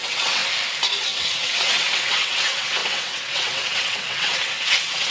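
Fresh rice noodles sizzling in hot avocado oil in a wok as they are stir-fried, a steady frying hiss with small irregular crackles.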